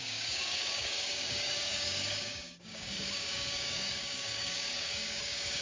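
A power grinder, most likely a handheld angle grinder, grinds steel as it takes the broken balancer-shaft pulley stud down flush with the pulley. It makes a steady, loud hiss over a faint motor hum, cuts out for a moment about two and a half seconds in, then carries on.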